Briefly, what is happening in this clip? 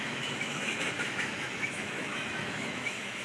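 Double-stack intermodal well cars rolling past: a steady rumble of steel wheels on rail with frequent wheel clacks and brief, faint wheel squeals.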